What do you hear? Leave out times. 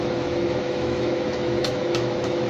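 MOPA fiber laser marking machine running, a steady fan-like hum with a droning tone.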